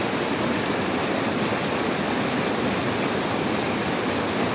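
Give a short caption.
Waterfall cascading over rock ledges close by: a steady, unbroken rush of falling water.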